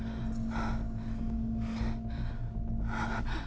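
A woman gasping for breath: a sharp gasp at the start, then ragged breaths about once a second, over a steady low hum.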